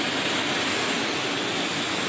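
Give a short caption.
PET monofilament extrusion line running.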